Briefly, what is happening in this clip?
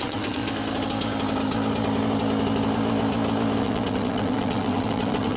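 Yamaha YZ125 two-stroke single-cylinder engine running on the stand through an FMF spark-arrested silencer.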